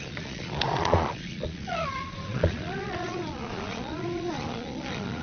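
Cat yowling. Two short falling calls come about two seconds in, then one long yowl that wavers up and down in pitch. A brief noisy burst comes about a second in.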